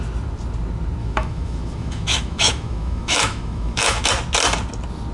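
About seven sharp clicks and clacks of hand tools and hard parts being handled while engine hoses are reconnected, spaced unevenly, with the loudest three close together about four seconds in.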